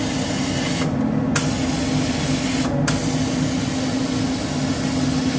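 CO2 laser cutter cutting 3 mm plywood: a steady hiss of compressed air blowing from the air-assist nozzle over the low hum of the machine. The hiss cuts out briefly twice, about half a second in and again about two and a half seconds in.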